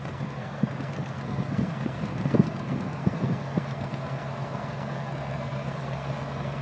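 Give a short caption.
Old tractor engines running steadily as a line of classic tractors drives slowly past.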